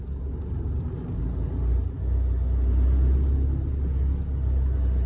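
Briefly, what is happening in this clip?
Tokyu city bus running on the road, its engine and drivetrain making a deep rumble.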